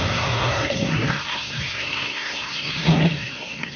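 Pork pieces frying in oil in a wok, a steady sizzle that fades away near the end.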